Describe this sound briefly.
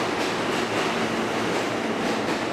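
An R160 New York City Subway train pulls out of the station.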